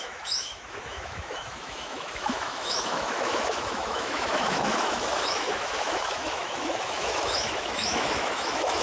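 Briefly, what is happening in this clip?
Small waves lapping on a sandy beach.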